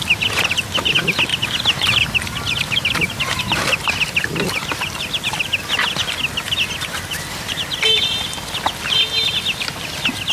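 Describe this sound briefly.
Chicks peeping continuously in rapid high cheeps.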